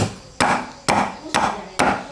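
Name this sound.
chopping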